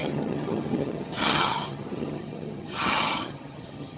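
A woman huffing and puffing during crunches: a sharp exhale with each crunch, three times, about a second and a half apart, from the exertion of a long nonstop set.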